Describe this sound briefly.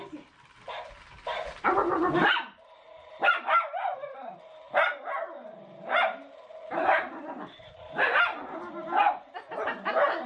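Barking in quick repeated runs: a battery-operated skeleton dog toy's recorded barks, mixed with miniature schnauzers barking back at it.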